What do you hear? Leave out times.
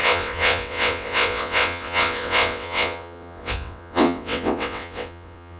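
Small hand-held electric beater whisking curd in a steel bowl.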